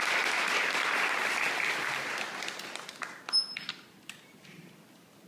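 Audience applause in a hall that fades away over about three seconds and ends in a few last scattered claps. A short high ping sounds about three and a half seconds in, then the hall goes quiet.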